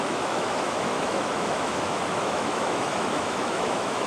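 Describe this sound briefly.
Shallow rocky river rushing over boulders in small white-water rapids, a steady, even sound of running water.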